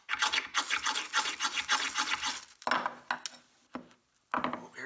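A knife scraping rapidly along a fire steel (ferrocerium rod) for a couple of seconds, then several separate harder strokes, striking sparks onto wax-soaked napkin tinder.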